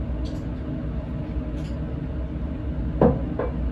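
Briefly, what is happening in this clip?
Glass lab bottle and graduated cylinder being handled on a lab bench over a steady low room hum: a few faint clicks.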